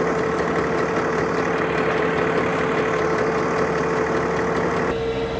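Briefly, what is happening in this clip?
John Deere compact diesel tractors running steadily at working speed while pulling a box blade and driving a rotary tiller.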